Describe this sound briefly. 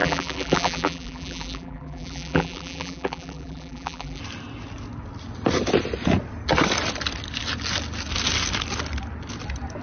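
Cardboard boxes and a paper instruction manual being handled and moved: rustling and scraping with irregular taps and knocks.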